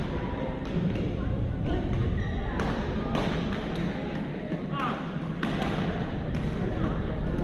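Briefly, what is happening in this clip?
Badminton rackets hitting shuttlecocks, sharp pops at irregular intervals from several courts, among the chatter and calls of players, echoing in a large gym.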